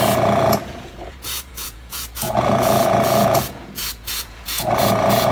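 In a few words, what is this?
airbrush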